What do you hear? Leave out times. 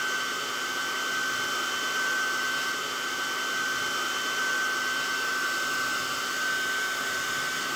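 Hair dryer running steadily: an even rush of blown air with a steady high-pitched whine.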